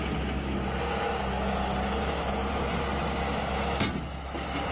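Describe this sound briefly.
A 2007 Bobcat T250 compact track loader's diesel engine running steadily as the machine moves on its rubber tracks.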